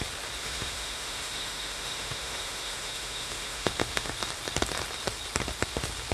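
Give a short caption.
Steady rain hissing down on a wet street, with many separate drops ticking sharply on an umbrella overhead.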